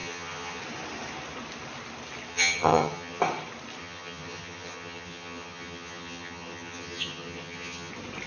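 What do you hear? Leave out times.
Banana fritters deep-frying in hot oil in an iron kadai, a steady soft sizzle.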